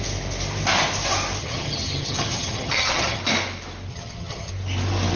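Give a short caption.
Yanmar mini excavator's diesel engine running steadily while its bucket pulls down brick walls, with bricks and rubble crashing and clattering down several times.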